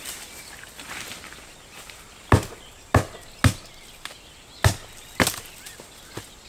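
Fiskars X7 hatchet chopping branches off a fallen birch trunk. Five sharp chops come about half a second to a second apart, starting about two seconds in, followed by a few lighter knocks near the end.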